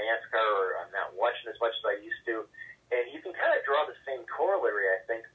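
Only speech: a man talking over a telephone line, his voice thin and cut off in the highs.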